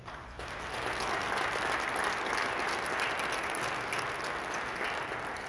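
Audience applauding: the clapping starts a moment in, swells to a full round within about a second, and thins out near the end.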